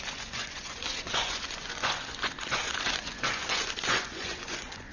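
Clear plastic bag crinkling as it is handled and pulled out of a cardboard box: an irregular crackle with a sharper snap about four seconds in.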